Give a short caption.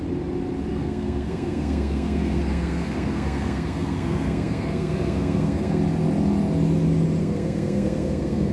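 Many motorcycle engines passing at low speed in a slow procession, mixed with a few cars, making a steady blended engine sound.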